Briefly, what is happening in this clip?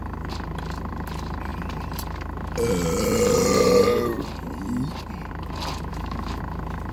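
Steady low hum of a car cabin.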